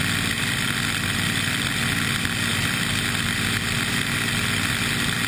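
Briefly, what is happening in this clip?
Vintage hydroplane race boat's engine running hard at speed, heard from on board, a loud steady drone mixed with rushing wind and spray noise.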